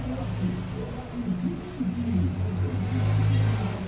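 Low background rumble that swells from about halfway through and peaks near the end, with faint voices underneath.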